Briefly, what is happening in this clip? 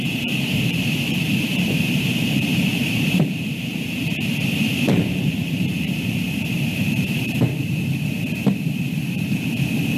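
Aerial fireworks shells bursting: about a dozen sharp bangs at irregular intervals over a steady background rush.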